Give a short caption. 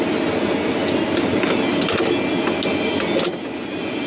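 Steady hum inside a Honda S2000's cabin.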